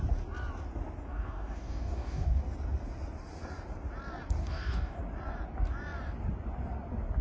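Crows cawing, a run of short harsh caws near the start and another run of about five caws a little after halfway, over a steady low rumble.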